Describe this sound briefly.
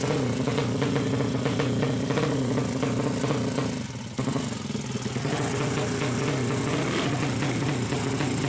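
Modified 200cc single-cylinder 'sleep engine' (horizontal-cylinder) drag bike engine running loud through an open exhaust.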